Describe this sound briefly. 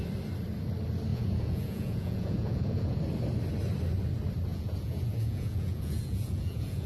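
Intermodal train's loaded well cars rolling past, a steady low rumble of steel wheels on the rails.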